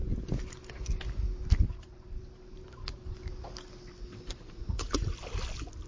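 Clicks and knocks from rods and gear being handled in an aluminium jon boat, over a low wind rumble and a faint steady hum. Near the end a small fish splashes into the river as it is tossed back.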